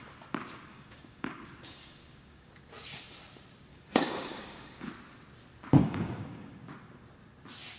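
Tennis ball bounced a few times on an indoor hard court, then two louder impacts about two seconds apart, the second a low thud. The hits ring on in the echo of the hall.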